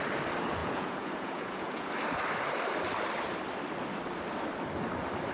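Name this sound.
sea waves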